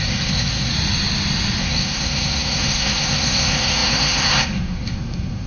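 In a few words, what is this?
aerosol spray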